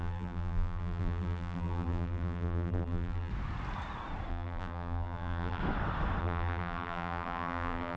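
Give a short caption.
Wind buffeting the microphone: a steady low rumble with an even hiss above it.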